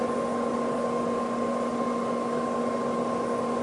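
Steady electrical hum with several constant tones over a faint hiss.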